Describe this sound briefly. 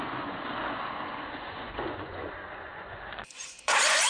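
Large-scale RC desert truck on regular tyres driving on lake ice, its motor whining up and down in pitch as it accelerates and slows.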